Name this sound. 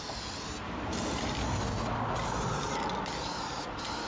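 spray can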